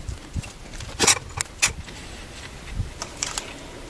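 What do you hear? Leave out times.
Metal parts of a disassembled stepper motor clicking and clinking as they are handled.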